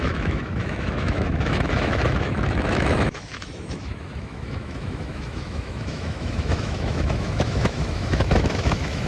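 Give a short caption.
Indistinct voices over a loud, steady low rumble.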